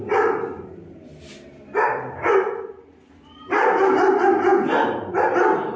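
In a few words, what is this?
dog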